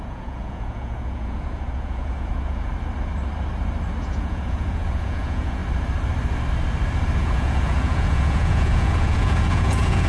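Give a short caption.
Class 66 diesel freight locomotive approaching.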